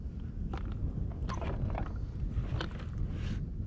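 Steady low wind rumble on the microphone on a kayak on open water, with a few light clicks and knocks scattered through it as gear is handled on the plastic kayak.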